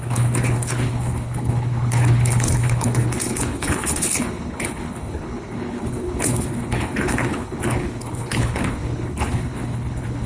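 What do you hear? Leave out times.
Irregular clicks and rustles of handling noise close to the microphone, over a steady low hum.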